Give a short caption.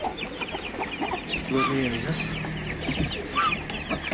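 A mixed flock of chickens clucking, with young chicks peeping rapidly throughout and several louder hen calls.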